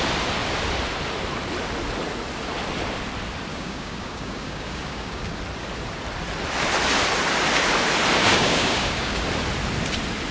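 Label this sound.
ocean waves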